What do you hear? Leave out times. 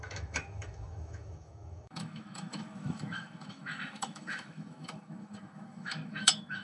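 Irregular light metallic clicks of a spanner working the bolt on a car's front brake caliper, undoing it to take the caliper off.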